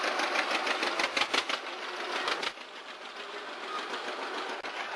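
Vintage John Deere two-cylinder tractor engine running with a rapid, even beat. It cuts off suddenly about two and a half seconds in, leaving a quieter background.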